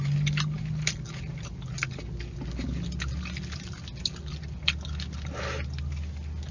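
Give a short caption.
Two people chewing and biting into a chicken burrito and shrimp tacos, with many small wet mouth clicks throughout.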